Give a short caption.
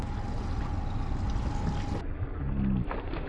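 Small boat's engine idling: a steady low rumble with a faint steady whine, and a few light clicks.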